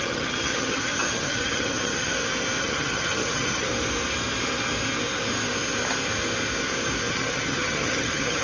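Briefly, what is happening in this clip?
Electric meat grinder running steadily as it grinds beef, soaked black bread and onion, with a few brief sharp clicks now and then.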